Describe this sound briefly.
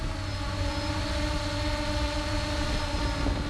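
Ehang Ghost quadcopter's motors and propellers whining steadily over a low rumble.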